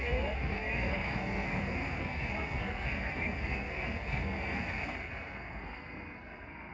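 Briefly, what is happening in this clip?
A TGV high-speed train passing straight through the station at speed.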